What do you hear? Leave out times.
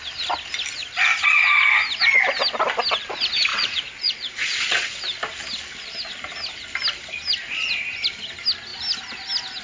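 Roosters clucking on and off.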